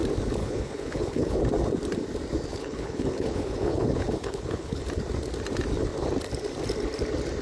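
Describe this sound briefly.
Wind buffeting the microphone over the rolling noise of a bicycle being ridden.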